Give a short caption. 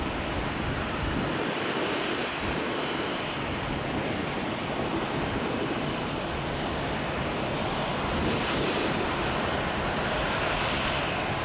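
Boeing 787-8 Dreamliner on final approach with its landing gear down, its two jet engines at approach power: a steady rush of jet noise that grows slightly louder as the aircraft comes nearer.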